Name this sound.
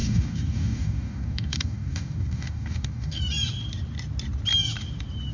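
bird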